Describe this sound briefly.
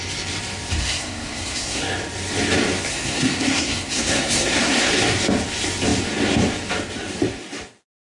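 Soft footsteps on a hard floor in a small, bare room, with scattered clicks and knocks.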